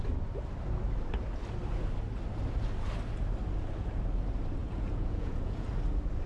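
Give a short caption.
Wind buffeting the microphone over the steady rush of water along the hull of a moving boat.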